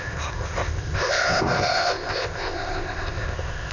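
Electric motor and drivetrain of an Axial SCX-6 Honcho RC rock crawler whining under throttle. About a second in it rises to a steady pitch, holds for about a second, then falls away, with a single knock of the truck on rock midway and a weaker wavering whine after.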